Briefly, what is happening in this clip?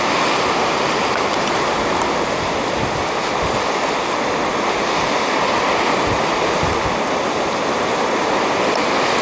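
Sea surf washing steadily against rocks, with wind buffeting the microphone in short low gusts.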